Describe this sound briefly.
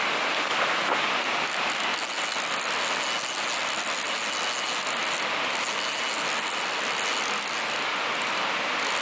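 Spinning fishing reel being cranked, its gears and anti-reverse pawl ticking, over a steady rushing hiss.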